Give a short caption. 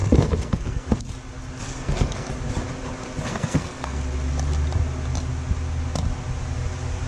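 Household items being rummaged through by hand in a cardboard box and a plastic bin: rustling plastic bags, shifting cords and boxes, and scattered sharp knocks. A steady machine hum runs underneath.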